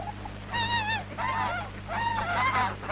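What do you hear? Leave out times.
Snow goose honking.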